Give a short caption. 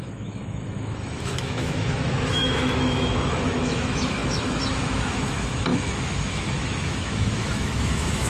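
Steady low rumble of outdoor background noise.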